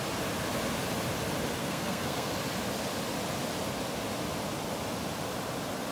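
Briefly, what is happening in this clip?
Small sea waves breaking and washing up a sandy beach.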